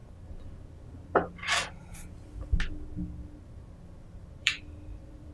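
Hands handling a smartwatch and its magnetic charging cable. There is a brief rubbing sound about one and a half seconds in, then a few light clicks and taps, the sharpest about four and a half seconds in.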